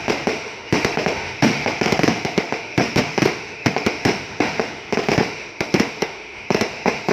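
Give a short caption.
A festival fireworks display.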